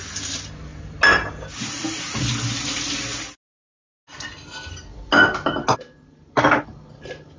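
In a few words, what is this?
water tap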